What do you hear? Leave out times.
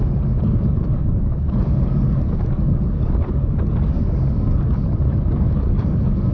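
Loud, steady wind rush on the microphone of a camera mounted on a road bike riding at speed in a race pack, with a constant low rumble underneath.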